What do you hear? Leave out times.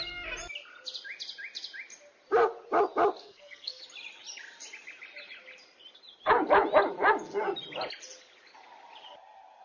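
Birds chirping and singing, with louder animal calls breaking in.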